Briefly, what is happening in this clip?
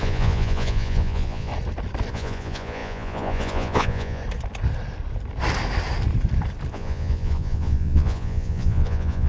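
Mountain bike riding fast down dry dirt singletrack: a steady rumble of wind on the microphone and tyres on dirt, with frequent sharp knocks and rattles from the bike as it hits bumps, roots and rocks.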